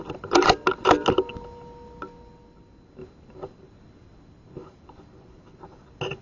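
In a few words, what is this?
air rifle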